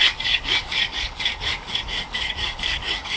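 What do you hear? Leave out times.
Hand bow saw cutting through the trunk of a dead, dry standing maple to fell it.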